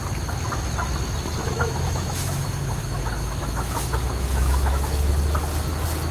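Outdoor ambience: a low rumble that grows louder about halfway through, with many scattered short ticking sounds.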